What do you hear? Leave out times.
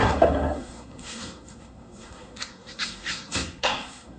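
A pool shot.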